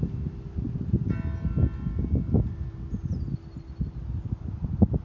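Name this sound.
church bell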